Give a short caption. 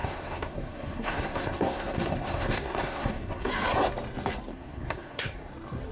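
Metal spatula stirring and scraping around a pot of thick, bubbling fenugreek lehyam, with the freshly added ghee sizzling.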